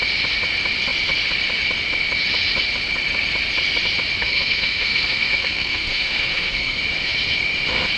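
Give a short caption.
Night insect chorus of crickets: a steady high trill with a pulsing, rasping layer above it.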